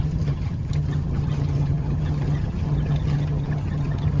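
Airbus A350 cabin noise heard from a passenger seat during landing: a loud, steady low rumble.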